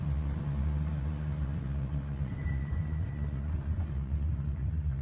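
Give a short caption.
Car driving on a wet city street, heard from inside the cabin.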